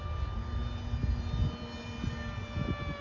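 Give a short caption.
Radio-control flying-wing model plane's motor and propeller whining steadily in flight, its pitch sinking slowly, over the rumble of wind on the microphone.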